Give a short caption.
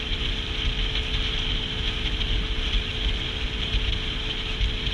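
A small boat's outboard motor running steadily at low speed, holding an even drone, with wind rumbling on the microphone.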